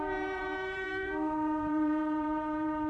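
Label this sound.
train horn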